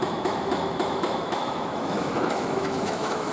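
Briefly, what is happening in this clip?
Hydraulic breaker on a wheeled excavator hammering into a brick wall, a rapid, even run of blows.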